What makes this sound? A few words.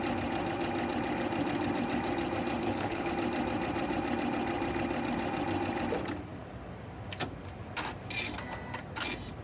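sewing machine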